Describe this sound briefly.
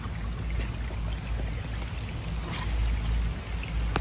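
A pit bull panting, with a shallow creek trickling, over a steady low rumble and a few faint clicks.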